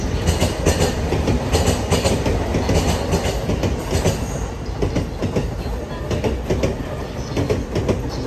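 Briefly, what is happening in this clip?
JR E217 series electric commuter train pulling out of the station and passing close by, a continuous rumble from the cars with sharp wheel clicks, often in close pairs, as the bogies cross rail joints.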